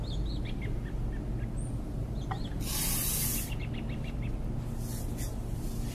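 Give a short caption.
Wire whisk clicking and scraping against a glass mixing bowl as batter is stirred, with faint bird chirps in the background.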